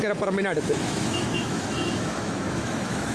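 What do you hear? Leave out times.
Steady traffic noise from cars, motorbikes and buses passing on a busy road.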